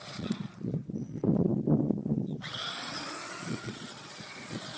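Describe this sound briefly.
Axial Wraith radio-controlled rock crawler with a 19-turn brushed electric motor, driving over beach sand.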